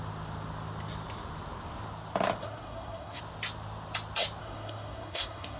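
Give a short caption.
Handling noises from working on an engine wiring harness with tape.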